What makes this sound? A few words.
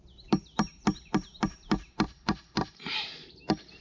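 power tool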